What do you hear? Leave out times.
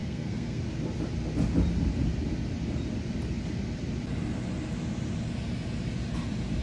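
Inside a Nippon Sharyo bi-level commuter coach in motion: the steady low rumble of the train running on the rails.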